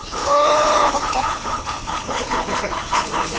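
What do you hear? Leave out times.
Aseel hen clucking.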